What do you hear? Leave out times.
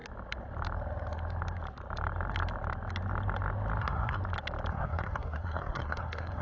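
Motorbike engine and wet-road noise, muffled as if heard through a waterproof action-camera case, the engine note rising and falling with speed. Raindrops tick against the case.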